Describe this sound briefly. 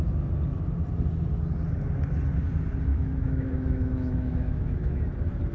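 Steady low rumble of engine and tyre noise heard from inside a moving road vehicle, with a faint hum over it.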